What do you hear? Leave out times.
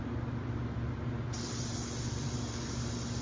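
Horizontal pneumatic cheese-cutting machine working a stroke over a steady low hum.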